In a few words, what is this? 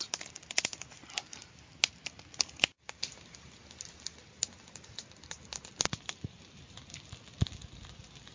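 clicks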